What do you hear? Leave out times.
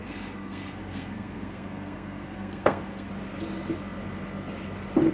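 Aerosol contact cleaner sprayed onto a printer power-supply circuit board in a series of hissing bursts with short breaks, over a steady low hum.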